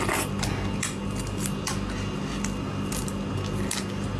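Shrimp shell cracking and snapping as a raw marinated shrimp is bitten and peeled by hand: a scatter of sharp, crisp clicks over a steady low hum.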